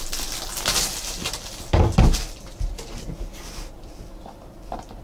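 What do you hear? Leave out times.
A trading card box being opened and handled on a table.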